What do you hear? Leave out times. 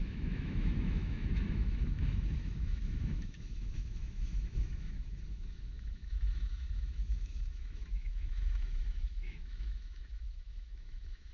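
Wind buffeting the camera's microphone as a skier moves downhill, with the hiss of skis sliding over groomed snow.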